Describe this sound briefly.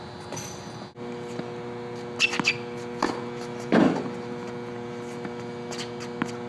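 Tennis groundstrokes.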